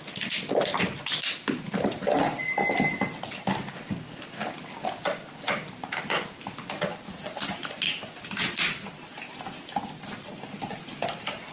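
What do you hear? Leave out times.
Black Labrador gnawing a veal leg bone.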